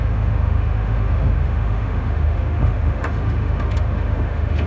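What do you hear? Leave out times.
Tractor-trailer truck's diesel engine running steadily at low speed, a deep drone heard from inside the cab, with a few faint clicks and rattles.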